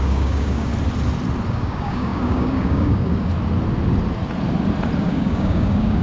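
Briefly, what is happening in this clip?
Steady road traffic: cars and vans running along a busy city avenue.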